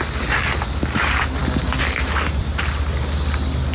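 Footsteps on gravel: a handful of faint, irregular steps.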